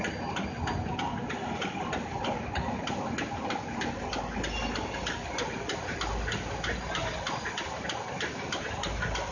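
Automatic napkin tissue making machine running, with a steady mechanical din and a regular rapid clatter of several knocks a second.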